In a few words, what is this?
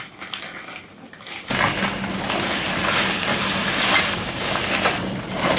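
plastic bag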